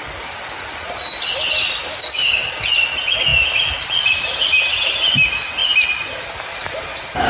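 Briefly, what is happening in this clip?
Forest ambience of many birds chirping and calling, with a few lower calls under them.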